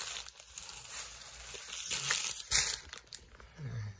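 Tissue paper in gift bags rustling and crinkling as it is handled, dying down after about three seconds. A brief low murmur comes near the end.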